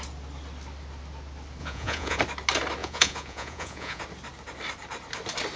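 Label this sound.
dog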